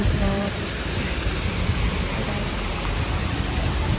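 Artificial rock waterfall: a sheet of water pouring off a ledge and splashing into a shallow pool, a steady rushing hiss.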